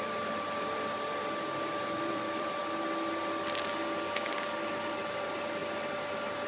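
Cat toy ball with a bell inside jingling briefly as it is knocked about: one short tinkle, then a quick cluster of small metallic clicks about a second later, over a faint steady hum.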